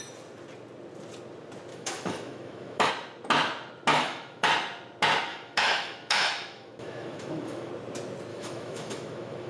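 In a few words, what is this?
metal knocks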